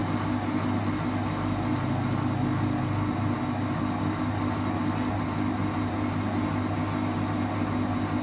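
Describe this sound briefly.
Wood lathe running with a steady, unbroken hum while a hand-held turning tool cuts the spinning wooden spindle.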